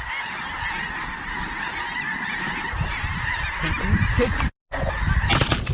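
Large flock of snow geese calling overhead, a dense steady chorus of honking. Near the end the sound cuts out for a moment, then shotguns fire several times in quick succession.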